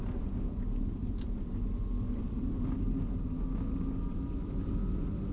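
Cabin noise of a GMC Hummer EV being driven: a steady low rumble of tyres and chassis, with a faint steady tone running through it.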